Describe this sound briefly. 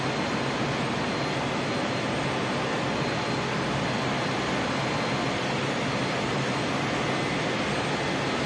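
Steady, even rushing roar of machinery and ventilation in a ship's engine control room, with no change in level.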